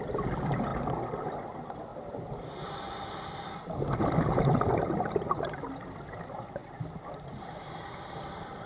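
Scuba regulator breathing heard underwater: a hissing inhale through the demand valve three times, about every four to five seconds, each followed by a gurgling rush of exhaled bubbles, the loudest about halfway through.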